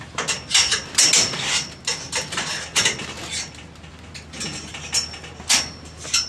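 Irregular sharp metallic clicks and clinks, several of them ringing briefly, from hand work on a greenhouse's steel hoop pipes and aluminium ladders.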